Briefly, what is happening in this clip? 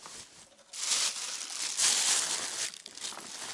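A knife scraping scales off a fish.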